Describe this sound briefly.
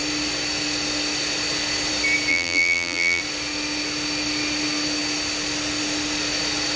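CNC router spindle and its dust-extraction vacuum running steadily while a small end mill cuts a rough pass into HDU (high-density urethane) sign board. A steady hum runs underneath, with a rapid high warble from the cutting that comes and goes in stretches as the bit moves through the cut.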